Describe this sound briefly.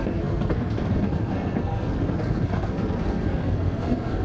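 Freight cars rolling past at close range: a steady loud rumble of steel wheels on rail, with continual clicking over the rail joints.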